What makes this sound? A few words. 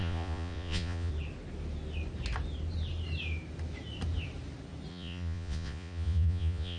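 bird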